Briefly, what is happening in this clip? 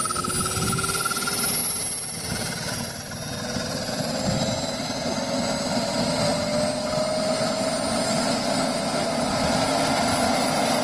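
The two small jet turbine engines of a large radio-controlled A-10 model running.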